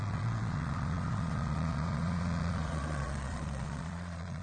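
Engine of a John Deere compact utility tractor with front loader running steadily as it drives up under load; its note eases off about two and a half seconds in as the tractor slows to dump the bucket.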